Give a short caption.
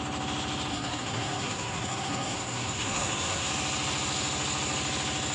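Band saw running and cutting through a teak (segun) plank: a loud, steady machine hum with a few fixed tones under a hiss.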